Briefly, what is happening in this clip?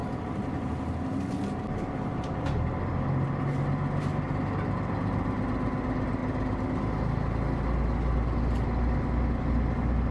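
Diesel railcar on the Kitakami Line running, with a steady engine hum and rail noise.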